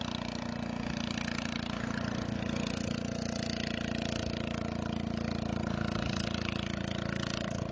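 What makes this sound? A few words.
outboard motor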